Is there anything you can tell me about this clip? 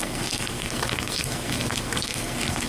Sound effects > Human sounds and actions
Sexual Stroking Sounds, Wet
Recorded for use primarily in nsfw sound productions for VAs and nsfw audio creators! Always happy to hear about projects my sounds are used in, but not necessary at all!